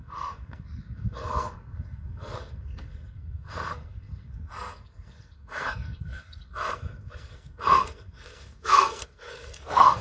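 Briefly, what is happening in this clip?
A man panting hard after an all-out HIIT interval.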